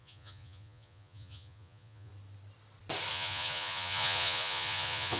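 Hot frying oil, at first nearly still with a few faint ticks. About two and a half seconds in it breaks into a steady sizzle with crackling as gram-flour-battered onion and potato pakoras are dropped in to deep-fry.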